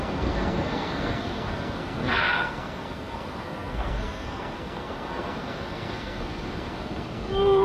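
Sea surf washing against the rocks at the foot of a cliff, mixed with wind on the microphone, with a brief louder rush about two seconds in. Near the end a loud steady pitched tone with overtones begins.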